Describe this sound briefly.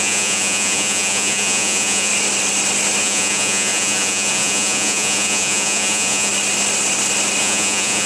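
FMB Omega hydraulic semi-automatic band saw running steadily, its blade cutting through solid metal bar, with a constant hum and high whine.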